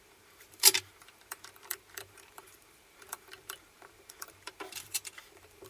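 Flush side cutters snipping excess component leads on a circuit board: a sharp snap about half a second in, then a run of smaller clicks and taps as the board is handled in the helping-hands clips.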